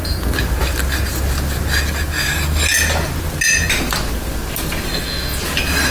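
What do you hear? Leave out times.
Knives and forks clinking and scraping on plates as pancakes are cut up, in scattered light strokes with one sharp clink late on.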